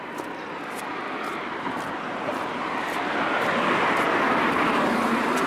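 A car driving past: its noise swells steadily to a peak about four and a half seconds in, then fades away.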